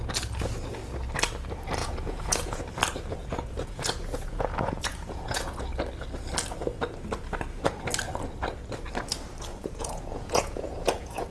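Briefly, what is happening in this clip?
A person chewing mouthfuls of egg biryani and chicken curry close to a clip-on microphone.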